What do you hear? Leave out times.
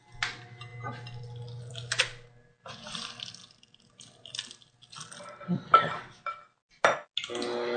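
Silicone spatula scraping and tapping against a glass bowl as cooked rice drops into a bowl of wet batter: soft scattered taps and wet plops.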